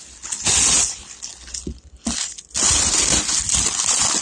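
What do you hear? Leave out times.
White plastic wrapping crinkling and rustling in irregular bursts as hands pull it apart and open it.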